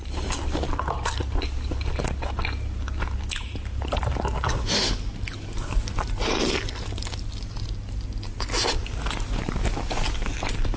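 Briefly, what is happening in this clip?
Close-miked eating: a person biting into and chewing soft braised meat, with many short mouth clicks and bites throughout, over a low steady hum.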